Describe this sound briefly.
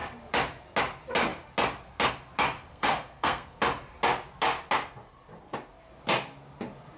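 Hammer driving concrete nails through the back of a plastic meter box into a wall.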